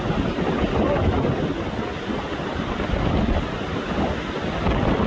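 Hurricane-force wind blowing across the microphone, a loud, steady rush with low buffeting, with heavy surf underneath.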